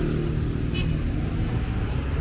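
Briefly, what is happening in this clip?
Street traffic: a steady rumble of cars going by.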